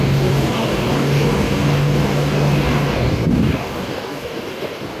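Tour bus engine running with a steady low hum under road and wind noise, heard from the open top deck. A brief low thump about three seconds in, after which the sound drops quieter.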